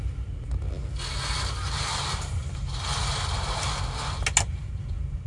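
Steady low drone of a car ferry's engines carried through the cabin, with rustling and scraping in the bunk and one sharp click about four and a half seconds in as the bunk's wall light is switched off. The sound fades out just before the end.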